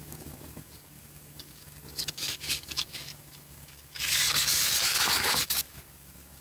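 A thick, collaged art-journal page being turned in a spiral-bound book: a paper rustle lasting about a second and a half, starting about four seconds in, after a few lighter paper crinkles and taps.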